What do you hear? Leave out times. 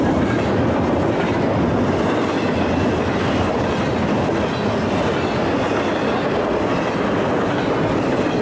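Double-stack intermodal freight train rolling past close by: a loud, steady rumble of steel wheels and well cars on the rails, with scattered clicks throughout.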